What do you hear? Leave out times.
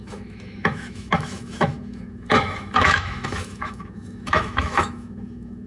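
Chef's knife scoring the fat on a raw pork chop, the blade knocking against a wooden cutting board in a string of sharp, irregular taps, with a faint rubbing of meat on wood between them.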